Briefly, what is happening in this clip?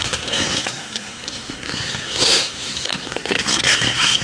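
Rustling and crackling handling noise, with a few sharp clicks and knocks.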